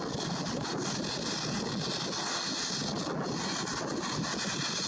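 Steady rushing noise of wind buffeting the microphone, over the distant engine noise of a Boeing 737-800 rolling along the runway after landing.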